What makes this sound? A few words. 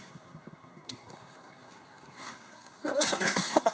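crowd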